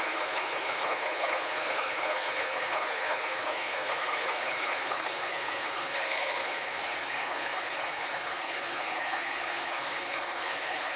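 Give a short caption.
John Deere 1026R compact tractor's three-cylinder diesel and front-mounted 47-inch snowblower running steadily while throwing snow, heard from inside the tractor cab.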